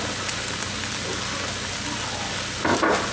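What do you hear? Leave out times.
Rice, peas and carrots frying in a hot wok: a steady sizzle with scattered small crackles.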